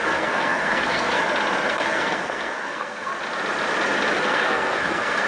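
Diesel shunting locomotive hauling a brake van slowly past, its engine and wheels running steadily, with one sharp click about one and a half seconds in.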